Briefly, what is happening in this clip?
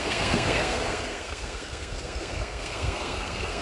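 Sea waves washing onto the shore.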